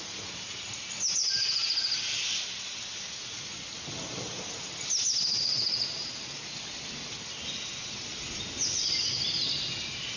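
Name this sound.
bird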